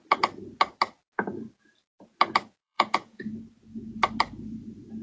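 A dozen or so sharp clicks from a computer mouse and keyboard being used, many coming in quick pairs, with a faint low hum coming in about three seconds in.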